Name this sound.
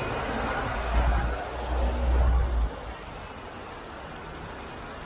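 traffic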